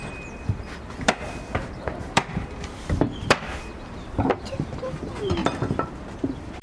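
Long, thin wooden rolling pin knocking and tapping against the table while thin sheets of dough are rolled out and lifted on it, in sharp irregular knocks every second or so.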